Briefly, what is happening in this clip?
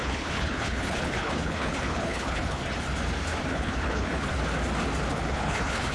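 A long freight train of tank wagons rolling past, its steel wheels clattering steadily on the rails.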